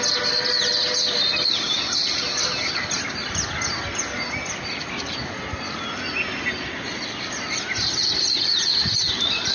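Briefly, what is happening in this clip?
A colony of baya weavers chattering and chirping, many small calls overlapping, swelling in louder spells now and then.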